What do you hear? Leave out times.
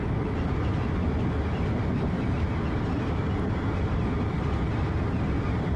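Keikyu New 1000 series electric train running steadily at speed, heard from inside the driver's cab: the even rumble of wheels on rail, with some clickety-clack.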